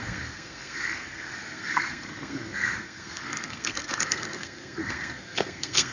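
Crows cawing, short calls about once a second. In the second half come a run of sharp crinkles and clicks from a plastic bag being handled.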